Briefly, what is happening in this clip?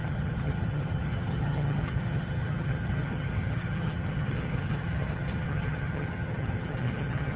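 Diesel freight locomotives running at a rail junction.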